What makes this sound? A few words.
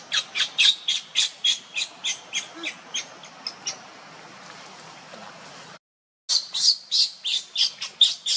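monkey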